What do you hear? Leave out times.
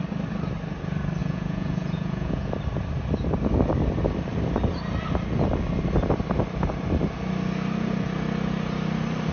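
Small motor scooter riding along at a steady speed.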